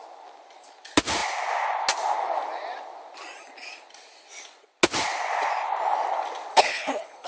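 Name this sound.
pistol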